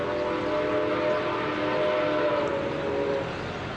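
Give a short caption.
Steam locomotive Santa Fe 3751's chime whistle blowing two long blasts.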